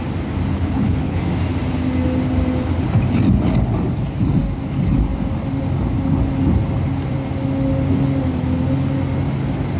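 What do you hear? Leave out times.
Hidromek HMK 500LC excavator's diesel engine running under hydraulic load through a dig-and-swing cycle, with a thin steady whine over the engine note. A few sharp knocks and scrapes come from the bucket in rock.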